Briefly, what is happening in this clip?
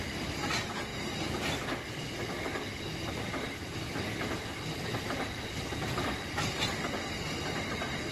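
Coal hopper wagons of a freight train rolling steadily past at close range: a continuous rumble of steel wheels on rail, broken by irregular clicks and clacks.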